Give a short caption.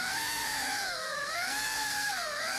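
FPV quadcopter's motors and propellers whining, heard from the camera mounted on the drone itself.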